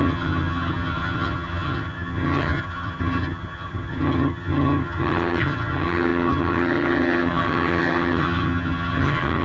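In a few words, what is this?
dirt bike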